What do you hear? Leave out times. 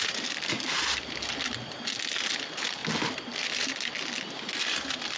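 Crinkling and rustling as hands season mushrooms and spices laid on a banana leaf.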